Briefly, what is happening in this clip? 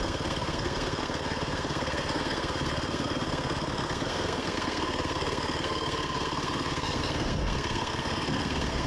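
Dirt bike engine running under load on a climb, heard from the rider's seat.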